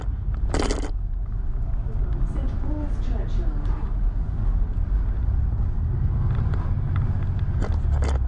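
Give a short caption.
A double-decker bus's diesel engine running, heard from inside on the upper deck: a steady low rumble that swells and eases as the bus pulls along and slows.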